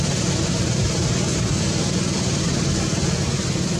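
Steady low rumble with an even hiss, the running noise of a vehicle.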